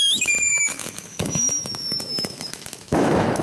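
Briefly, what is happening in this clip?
Ground fireworks fountains spraying sparks with a dense crackling hiss and many sharp pops. Later come short high whistles that fall in pitch, and a few single loud cracks.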